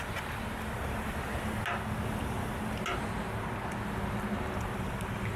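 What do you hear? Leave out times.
Food sizzling steadily on a Blackstone gas griddle.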